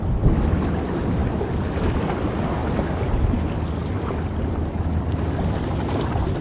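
Wind buffeting the microphone over small waves splashing and lapping against jetty rocks, a steady rushing noise.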